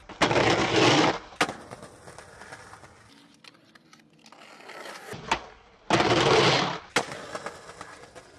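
Skateboard tricks, twice: a sharp pop of the board, about a second of loud scraping as it slides along the ledge, then a clack as it lands.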